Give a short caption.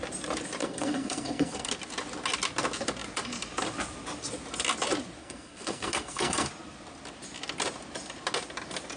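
Plastic casing of a Canon PIXMA MP287 printer clicking, knocking and rattling as it is handled and pried apart, the scanner unit and control panel being lifted. Irregular sharp clicks throughout.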